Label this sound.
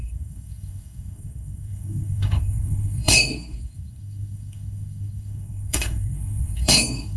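hammer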